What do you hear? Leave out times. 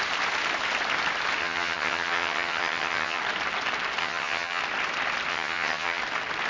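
Large studio audience applauding steadily.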